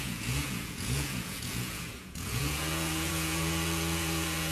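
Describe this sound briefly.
Chainsaw running continuously, its pitch repeatedly dipping and climbing back in quick runs.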